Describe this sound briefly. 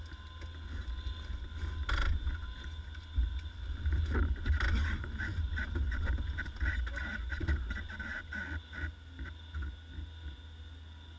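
Wind rumbling on the microphone through the open cabin door of a light aircraft, with knocks and rustles of the occupants unbuckling and climbing out.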